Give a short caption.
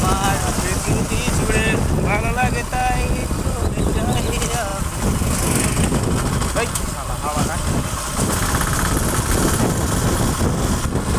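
Yamaha motorcycle riding at low speed, its engine running under heavy wind buffeting on the microphone.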